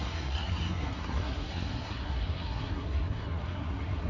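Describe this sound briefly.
Double-stack intermodal container well cars rolling past at steady speed: the even, continuous noise of steel wheels running on the rails, heaviest in the low end.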